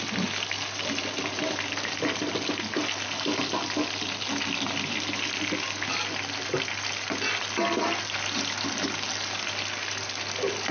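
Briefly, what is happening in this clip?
Tofu bacem deep-frying in hot oil in a pan: a steady sizzle, with a few sharp clicks of a slotted metal spatula against the pan as the pieces are turned.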